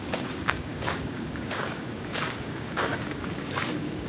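Footsteps crunching on a gravel path, a person walking at an unhurried pace of roughly two steps a second.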